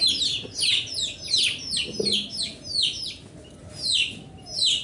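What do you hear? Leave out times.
Small birds chirping.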